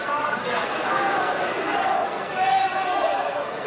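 Arena crowd noise: many voices shouting and calling out over a steady background din, with a few louder held shouts near the middle.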